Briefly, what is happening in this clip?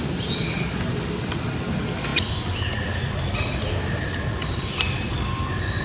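Outdoor birdsong: birds chirping in short, repeated high notes.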